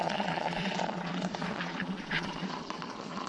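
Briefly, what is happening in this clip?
Hot chocolate poured in a steady stream from a glass measuring jug into a ceramic mug, splashing as the mug fills.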